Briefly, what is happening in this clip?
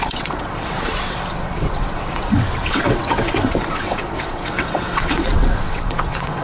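Scattered small knocks, clicks and rustles from a man shifting about in an inflatable dinghy and handling its davit lines.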